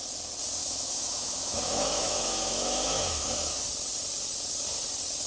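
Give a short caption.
Steady wind hiss over a helmet-mounted camera as a BMW F700GS motorcycle filters slowly through traffic.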